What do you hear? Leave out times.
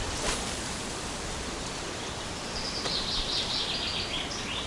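Songbirds singing in short bursts of high chirps over a steady rushing outdoor noise.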